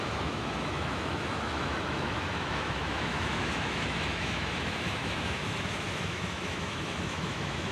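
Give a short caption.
Freight train of tank cars rolling past close by, its steel wheels running on the rails in a steady rush of noise.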